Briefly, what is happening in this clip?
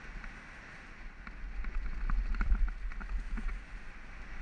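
Wind buffeting a bike-mounted camera's microphone as a mountain bike rolls fast down a dirt trail.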